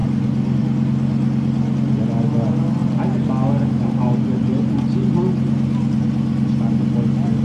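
Lamborghini Huracán Super Trofeo Evo's naturally aspirated V10 idling steadily at the start line, with voices talking faintly over it in the middle.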